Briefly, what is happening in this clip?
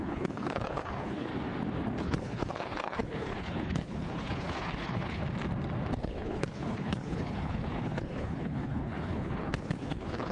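Fireworks display: aerial shells bursting one after another, many sharp bangs over a continuous low rumble.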